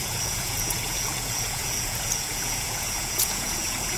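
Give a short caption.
Water trickling and splashing lightly as a plastic scoop ladles small fish and water out of a fishing net, with a few short knocks and splashes scattered through. A steady high-pitched hiss sits underneath.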